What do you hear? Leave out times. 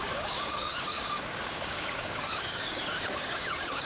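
Axial SCX10 RC rock crawler driven by a brushed electric motor, its motor and gears whining and wavering in pitch with the throttle as it climbs over dirt and rock, with a few sharp knocks of the tyres and chassis against the rock.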